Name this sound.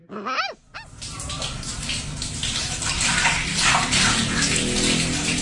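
running water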